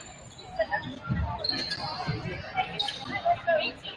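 Gymnasium ambience: a ball thumping on the hardwood floor a few times, with one sharper hit about three seconds in, short sneaker squeaks, and scattered voices of players and spectators.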